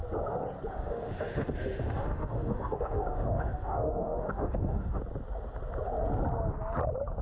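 Muffled water noise picked up underwater beside a boat hull: a deep, steady rumble with short squeaky, warbling chirps and a few clicks.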